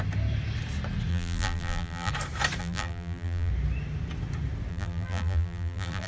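Automatic document feeder of an HP Color LaserJet Pro MFP M181fw pulling an original through for a copy: a steady low motor hum with clusters of clicks and rattles from the rollers and paper, one about one and a half seconds in and another near the end.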